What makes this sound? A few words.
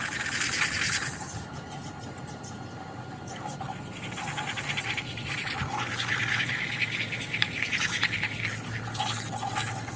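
wood lathe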